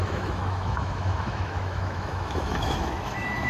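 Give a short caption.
Diesel locomotive engine rumbling and fading away.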